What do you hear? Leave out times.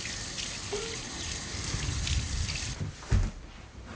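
Tap water running into a sink in a steady rush.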